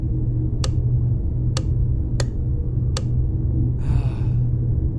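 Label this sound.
light switch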